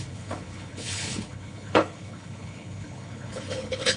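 Kitchen utensils being handled at the stove: a few sharp knocks and clatters, the loudest about two seconds in. Near the end a metal spoon is laid on a steel pot lid with a short ringing clink, over a steady low hum.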